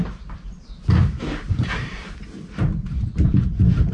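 A single sharp knock about a second in, then lighter clunks and scrapes as the cylinder head of a Coventry Climax engine is gripped and worked loose by hand.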